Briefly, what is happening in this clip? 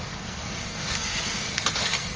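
Diced raw pork belly with chillies and aromatics sizzling in hot oil in a wok as a metal spatula stirs it, clinking and scraping against the pan a few times.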